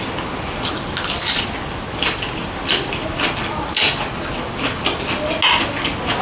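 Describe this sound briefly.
Chewing and crunching of a salad with croutons and lettuce, with a fork clicking against the bowl. Irregular crunches and clicks.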